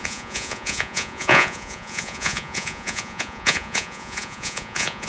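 A deck of reading cards being shuffled by hand, a quick irregular patter of card-on-card clicks, with one sharper, louder snap about one and a half seconds in.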